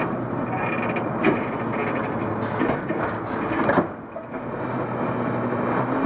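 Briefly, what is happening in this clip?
McNeilus automated side-loader garbage truck at work: the diesel engine runs and revs up and down repeatedly as the hydraulic arm grabs, lifts and tips a cart into the hopper. Clanks and knocks from the arm and the cart come through, with short air hisses.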